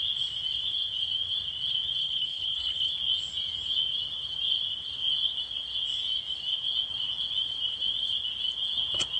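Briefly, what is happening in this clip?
A steady, high-pitched evening chorus of many small calling animals, one unbroken trill.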